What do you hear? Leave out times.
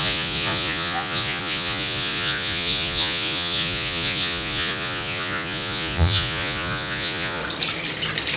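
Water running in a steady stream into the plastic spin tub of a Costway mini twin tub washing machine as it fills, with a couple of faint knocks.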